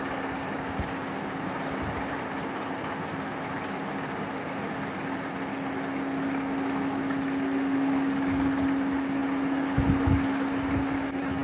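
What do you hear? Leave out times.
Steady background hiss with a low, even hum, room noise carried through an open video-call microphone.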